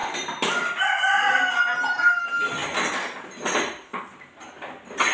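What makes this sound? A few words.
animal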